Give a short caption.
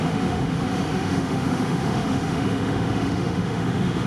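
A UAZ off-roader's engine running steadily while the vehicle drives slowly over packed snow, a constant hum with tyre and road noise.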